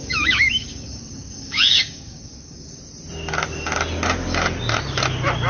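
Male Javan myna (jalak kebo) calling. A few quick whistled glides come first, then one loud harsh note about 1.5 s in. After a short pause, a fast run of sharp chattering notes starts about 3.2 s in.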